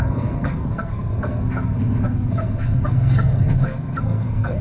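Truck's diesel engine running under load, heard from inside the cab, with the turn indicator ticking steadily about two and a half times a second as the truck turns.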